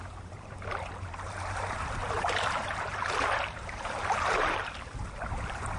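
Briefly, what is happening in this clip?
Shallow stream running over stones.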